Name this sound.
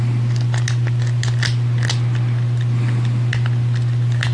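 spinning top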